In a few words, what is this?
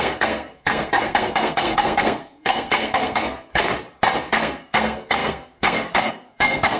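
hammering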